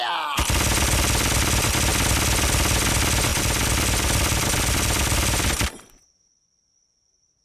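Automatic rifle fire: a dense, rapid rattle of shots lasting about five seconds, then stopping abruptly.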